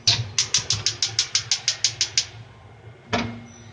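Gas stove burner's igniter clicking rapidly, about six clicks a second for two seconds, then one more sharp click about three seconds in as the burner is lit under a steamer.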